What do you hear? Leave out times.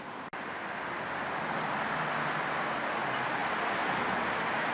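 Steady road traffic noise from dense, slow-moving motorway traffic: a continuous haze of engines and tyres that slowly swells and eases as vehicles pass.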